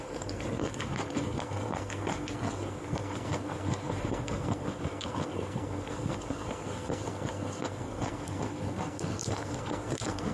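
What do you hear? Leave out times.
Close-miked chewing and crunching: a person eating raw vegetables and fried salted fish with sambal by hand, with many irregular sharp crunches. A faint steady hum lies underneath.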